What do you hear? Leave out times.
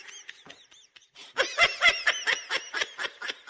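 A person giggling in quick high-pitched breaths of laughter.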